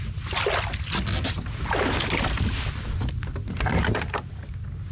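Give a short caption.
Rustling and knocking of an angler moving about and handling a fishing rod aboard a kayak.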